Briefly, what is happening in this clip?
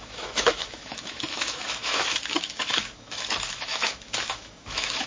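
Plastic trading-card pack wrappers crinkling and rustling as they are handled, in irregular bursts.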